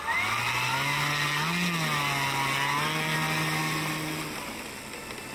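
Engine of a Seagull Junkers CL-1G radio-controlled model plane running as it taxis. It swells and rises briefly in pitch about two seconds in, then fades away.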